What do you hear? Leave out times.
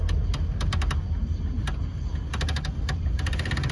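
Low, steady rumble of vehicles idling and creeping past.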